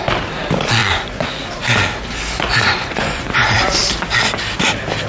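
A man breathing out audibly in short voiced huffs, roughly one a second.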